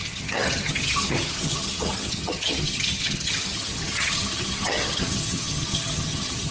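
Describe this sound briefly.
Bathroom tap running into the sink: a steady rush of water with scattered small knocks.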